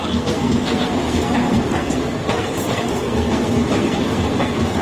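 Indian Railways ICF passenger coaches rolling past as the train pulls into the platform: a steady rumble of wheels on rail with irregular clicks and clacks over the rail joints.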